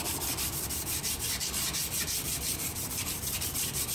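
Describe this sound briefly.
Abrasive polish paper rubbed by hand over the face of a Maruti Suzuki Ciaz's front brake disc to clean it: a fast, continuous scraping.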